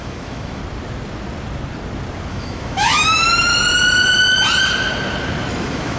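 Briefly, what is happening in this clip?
Emergency ambulance siren sounding over street traffic.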